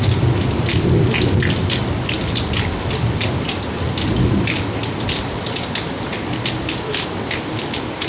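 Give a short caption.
Thunderstorm: rain falling with many separate drops striking close by, and thunder rumbling in several rolls.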